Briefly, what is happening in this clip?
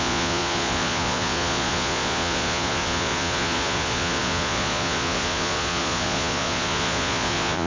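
Supercharged GM 3800 Series 3 L32 V6 with an M90 blower and a Comp Cams camshaft, running on an engine dyno. It idles, revs up and down.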